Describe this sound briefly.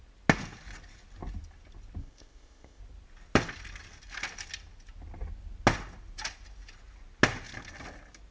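Wooden privacy fence being smashed apart.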